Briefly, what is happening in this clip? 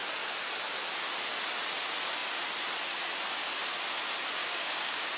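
Waterfall and rocky stream water rushing: a steady, even roar of falling water with a bright hiss.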